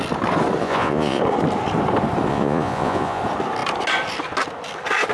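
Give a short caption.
Skateboard wheels rolling on smooth concrete, broken by a dozen or so sharp clacks of the board's tail and landings hitting the ground.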